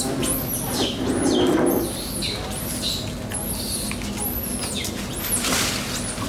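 Many high-pitched animal chirps, each a quick rise and fall in pitch, repeating several times a second. A louder, lower rustling or grunting sound comes about one and a half seconds in.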